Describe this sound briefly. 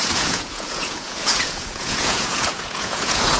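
Leaves and stems rustling and swishing as a hand pushes through and pulls at dense leafy undergrowth. The rustle comes in repeated surges, with a few sharp clicks.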